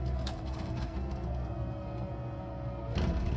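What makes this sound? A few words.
excavator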